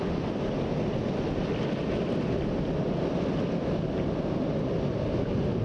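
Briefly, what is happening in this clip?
Loud, steady wind noise on the microphone over the rush of sea waves washing among rocks along a reef shoreline.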